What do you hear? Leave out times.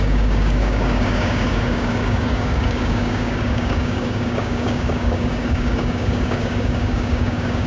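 Steady pattering of rain.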